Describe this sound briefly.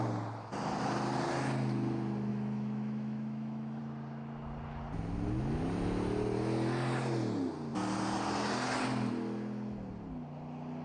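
Fifth-generation Ram 1500's 5.7 HEMI V8 running through a MagnaFlow Street Series cat-back exhaust under mild acceleration: the engine note climbs and drops back with several upshifts.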